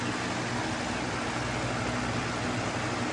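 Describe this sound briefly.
Lasko Weather-Shield box-fan motor running the fan blade: a steady electric hum under the rush of moving air.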